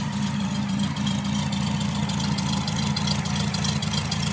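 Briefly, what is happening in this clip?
BMW K100 café racer's inline-four engine, laid flat in the frame, idling steadily.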